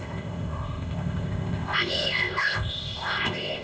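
Young voices shout two drawn-out, high-pitched calls, the first about two seconds in and the second just before the end, over a steady low hum of street noise.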